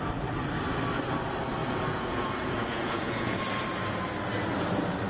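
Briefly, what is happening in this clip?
Jet engines of an Emirates Boeing 777-300 airliner on final approach, gear down.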